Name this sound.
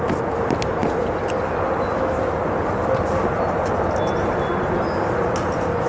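horse tack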